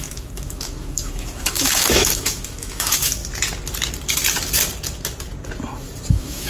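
Graphics-card packaging being handled: irregular crinkling and rustling, loudest about one and a half seconds in, with one soft low thump near the end.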